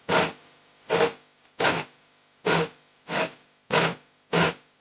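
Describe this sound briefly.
A hand file drawn across the teeth of a dull handsaw to sharpen them.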